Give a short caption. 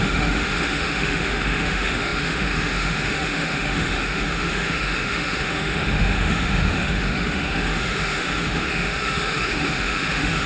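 Ski-Doo 1200 4-TEC snowmobile's four-stroke three-cylinder engine running under way at speed, heard through heavy wind rush on a helmet-mounted camera.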